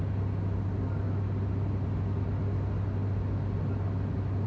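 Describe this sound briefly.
ATR 42-600's turboprop engines and propellers droning steadily in flight, heard inside the passenger cabin: an even rushing noise with a strong, constant low hum from the propellers.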